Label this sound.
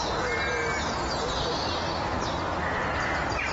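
bird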